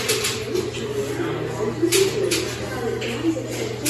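Indoor shop ambience: a steady low hum under faint, wavering background murmur, with a couple of soft clicks about two seconds in.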